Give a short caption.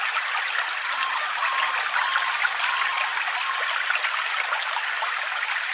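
River water running steadily over shallows.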